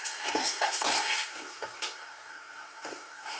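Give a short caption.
Small dog on a tile floor, with a few sharp clicks and taps.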